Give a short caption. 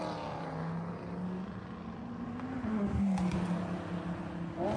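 Car engines revving and accelerating past, their pitch rising and falling in several surges.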